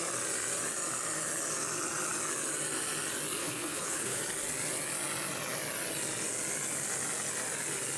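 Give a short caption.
Air-fed stucco spray gun spraying acrylic stucco mix onto a wall panel: a continuous, steady hiss of air and spray.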